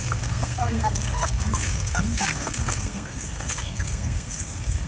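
Three-and-a-half-week-old Labrador puppies giving short, high squeaks and whimpers, several in the first three seconds and fewer after, with rustling.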